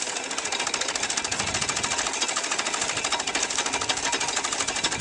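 Treadmill-driven corn chopper running at speed, its gearing and cutting knives making a fast, steady mechanical clatter as whole corn stalks are fed in and chopped.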